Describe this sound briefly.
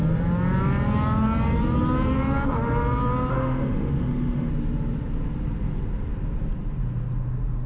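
Vehicle engine and road noise while driving a winding mountain road.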